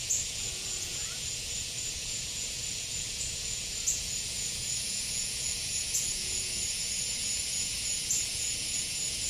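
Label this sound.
crickets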